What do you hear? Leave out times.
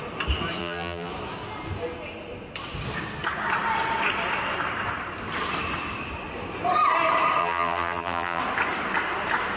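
Background voices of players and spectators in a large indoor badminton hall, with scattered short thuds and knocks of feet and shuttlecock strikes on the courts.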